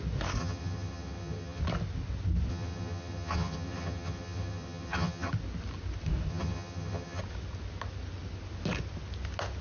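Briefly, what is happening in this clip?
Thick green slime squeezed, kneaded and pressed flat by hand, giving irregular sharp clicks and pops as trapped air escapes.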